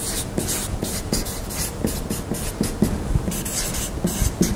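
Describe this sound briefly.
Felt-tip marker writing on flipchart paper: a faint, irregular string of short scratchy strokes.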